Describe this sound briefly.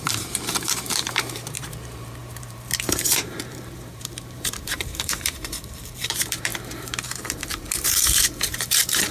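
Pokémon card booster pack wrappers being torn open and crinkled by hand, with scattered handling clicks.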